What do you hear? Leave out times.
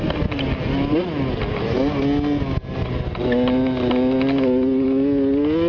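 Kawasaki KX85 two-stroke single-cylinder engine, heard from a camera on the bike, revving up hard and dropping off again and again through the gears.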